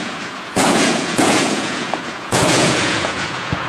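Daytime aerial firework shells bursting overhead: three loud bangs, two close together about a second in and a third about two and a half seconds in, each dying away slowly in its echo.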